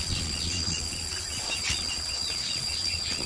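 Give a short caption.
Insects calling: one gives a steady high-pitched trill and another chirps in fast, even pulses. Under them is a low uneven rumble.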